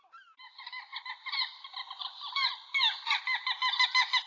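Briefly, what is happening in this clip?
Gulls calling.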